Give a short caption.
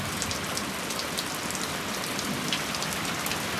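Rain falling steadily and splashing onto wooden boards and grass, with sharp clicks of close drops hitting near the microphone. Low rumbles of thunder swell a few times.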